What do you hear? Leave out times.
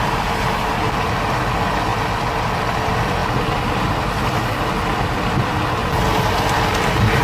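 Diced vegetables sizzling steadily in a large pan as crushed tomatoes are poured over them.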